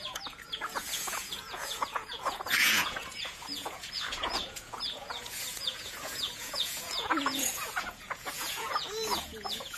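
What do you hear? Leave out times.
A flock of native chickens clucking as they feed, with many light clicks of beaks pecking grain off concrete.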